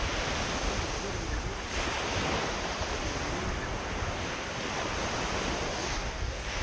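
Small waves breaking and washing up on a sandy shore, with wind rumbling on the microphone.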